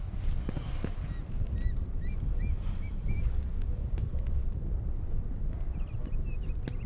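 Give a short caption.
Wood campfire crackling, with a few sharp pops scattered through, over a steady high trill of crickets and a low rumble.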